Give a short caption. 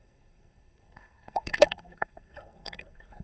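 Muffled water noise heard through a submerged action camera.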